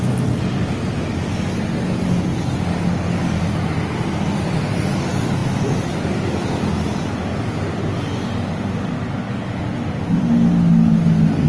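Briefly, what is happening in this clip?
Road traffic going by close at hand: motorcycles and cars passing one after another, their engine notes rising and falling with each pass.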